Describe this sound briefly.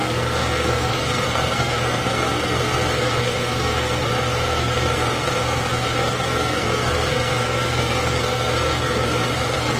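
Steady mechanical hum of a machine running at an unchanging speed, holding the same pitch and level throughout, with no revving.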